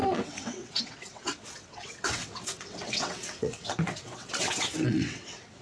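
A baby's short coo at the very start, then scattered faint clicks and small knocks.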